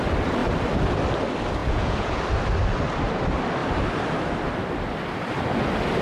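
Sea surf washing and splashing over the concrete tetrapods of a breakwater, a steady rushing wash, with wind buffeting the microphone.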